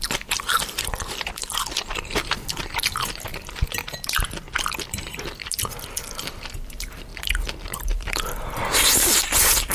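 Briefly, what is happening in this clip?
Close-miked chewing of squid ink pasta with shrimp, full of wet mouth clicks and smacks, with metal fork and spoon working through the pasta on the plate.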